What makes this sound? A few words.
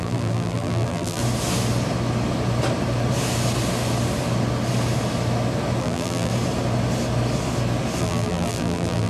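steam iron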